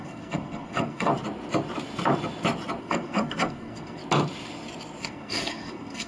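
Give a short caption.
Narrow quarter-inch wood chisel paring hard maple pinblock stock at an angle by hand: many short scraping cuts in uneven bursts.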